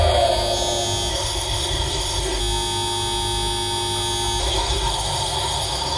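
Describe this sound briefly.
Steady electrical hum with a faint high-pitched whine from the solar battery-charging equipment.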